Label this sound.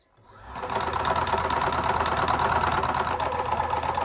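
sewing machine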